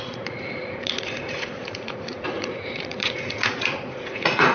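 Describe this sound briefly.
Scattered light taps and clicks.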